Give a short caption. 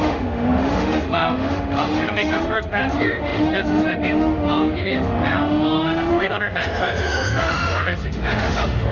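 A steady low rumble of car engines at a drag strip under a man's talking.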